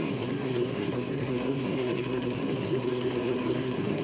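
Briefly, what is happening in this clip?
A 5-horsepower Briggs & Stratton single-cylinder engine running steadily on part throttle, turning a chain-driven rear shaft; the owners call the engine a bit worn out.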